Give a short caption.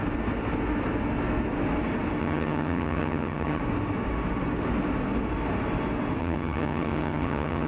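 Sawmill line machinery running: circular saws, drive motors and conveyors make a loud, steady industrial din with whining tones on top.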